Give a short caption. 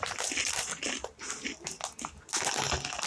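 Corn chips crunching as they are chewed, with the foil chip packet crinkling in the hand; a few sharp crackles.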